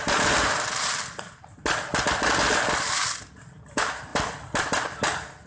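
Fireworks going off close by: sharp bangs in quick succession, with two long stretches of dense crackling in the first half, then separate loud reports several a second.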